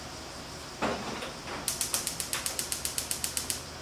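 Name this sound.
mechanism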